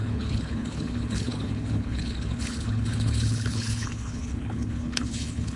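Bass boat livewell aerator running: water pouring and trickling into the livewell over a steady low pump hum. A couple of sharp clicks near the end.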